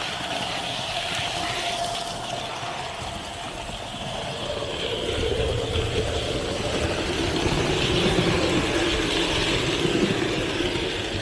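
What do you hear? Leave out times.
Märklin H0 model train running along the layout's metal track, the locomotive's motor and wheels making a steady rolling, whirring noise.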